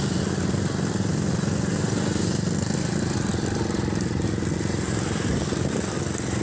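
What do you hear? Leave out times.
Close, steady running of motor-vehicle engines, the odong-odong road train and the motorcycles beside it, heard from a moving vehicle.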